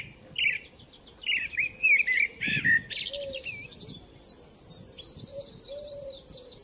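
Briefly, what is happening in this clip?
Small birds chirping: runs of quick, high chirps and fast trills in bursts, with brief lulls now and then.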